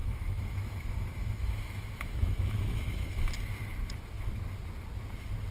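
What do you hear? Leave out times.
Wind buffeting the microphone: a steady low rumble.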